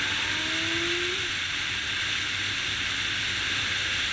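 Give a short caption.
Motorcycle engine accelerating hard.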